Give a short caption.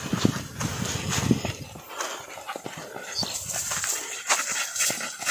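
Footfalls of a person and a husky running on a grassy slope, uneven thuds and scuffs, with irregular low rumbling from movement and wind at the microphone.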